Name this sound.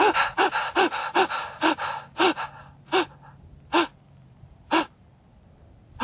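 man gasping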